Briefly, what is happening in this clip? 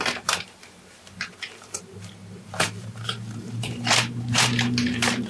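Domestic cat tearing newspaper with its teeth and claws: irregular bursts of paper rustling and ripping, with short pauses between.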